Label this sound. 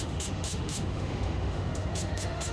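scrub brush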